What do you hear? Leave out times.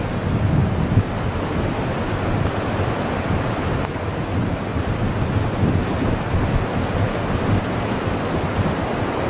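Steady outdoor rushing noise, like wind on the microphone or running water, with no clear sound from the animals.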